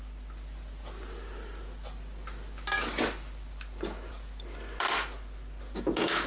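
Small steel parts handled on a workbench: a few light metallic clinks and taps, a pair about three seconds in, one near five seconds and a short cluster just after six.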